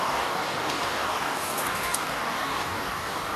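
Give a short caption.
Steady outdoor rumble of distant traffic that slowly grows louder.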